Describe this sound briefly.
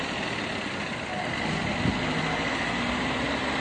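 Street traffic noise with a vehicle engine running.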